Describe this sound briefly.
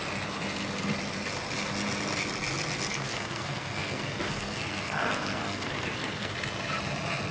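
Dapol N gauge A3 model steam locomotive running along the track, its small electric motor giving a steady whirr with the rumble of wheels on rail.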